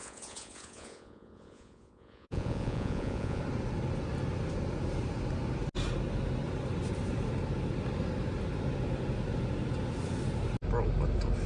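Keys jingling briefly at first, then a steady, much louder cabin rumble from the Dodge Durango's running engine and road noise, broken by two quick cuts.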